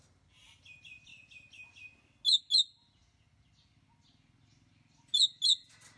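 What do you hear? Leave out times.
Common hill myna giving loud, shrill double calls.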